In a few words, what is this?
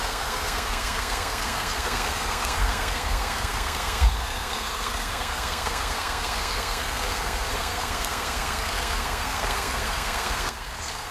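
rain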